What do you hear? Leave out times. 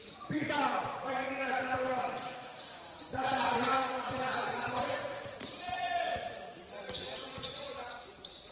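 Basketball game: a ball bouncing on a concrete court, with players' and spectators' voices calling out almost without a break.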